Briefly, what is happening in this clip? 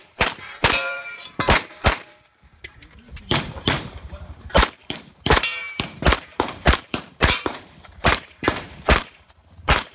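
A 1911 single-stack pistol firing about two dozen shots in quick pairs and strings with short pauses, the ringing of hit steel targets following several of the shots.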